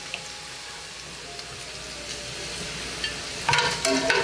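Bacon sizzling in its own fat in a cast-iron skillet, a steady hiss. About three seconds in, metal tongs start clattering and scraping against the pan as the bacon is turned, much louder than the sizzle.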